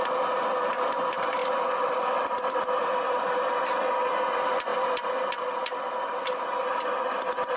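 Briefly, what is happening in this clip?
Propane gas forge burner running with a steady rushing hum, over which come irregular runs of light knocks from a hammer striking a wood block on a hot knife's spine on the anvil, straightening it.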